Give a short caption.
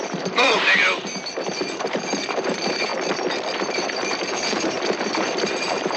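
Film soundtrack of a crowd of chained people being marched along: continuous shuffling and clinking.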